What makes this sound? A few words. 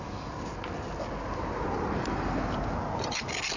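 weeding scrape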